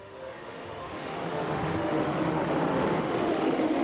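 Loud rushing mechanical noise with a low hum under it, building over about two seconds and then holding steady.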